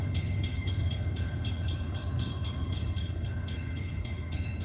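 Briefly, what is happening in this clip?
Amtrak Texas Eagle's Superliner bilevel passenger cars rolling past a level crossing.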